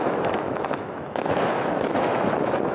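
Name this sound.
fireworks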